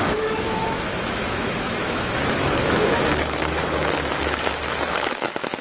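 Steady rain falling on a wet street, a loud, even hiss with no gaps.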